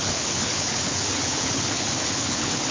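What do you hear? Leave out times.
A tall horsetail waterfall, about 98 m high, falling onto rocks and into a plunge pool: a steady, hissing rush of falling water.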